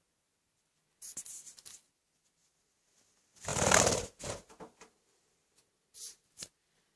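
A few short, soft rustles and scuffs, the loudest and longest about four seconds in.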